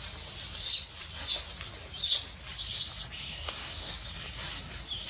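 Baby macaque giving short high-pitched squeaks, repeated about once a second, over soft rustling of dry leaves.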